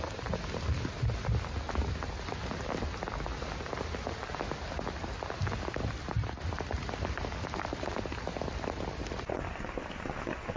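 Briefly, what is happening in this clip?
Steady rain falling through a forest, with many individual drops pattering close by.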